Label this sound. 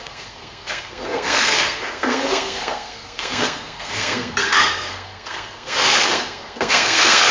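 trowel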